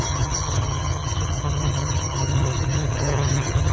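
Makita DA3000R corded angle drill running steadily with no load, its 10 mm keyed chuck spinning freely.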